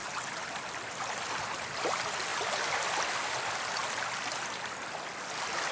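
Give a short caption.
Soft ocean waves washing onto a beach.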